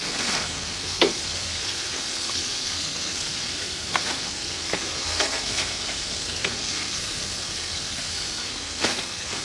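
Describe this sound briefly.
Chicken wings deep-frying in hot oil in a pan: a steady sizzle with a few short, sharp pops and clicks now and then.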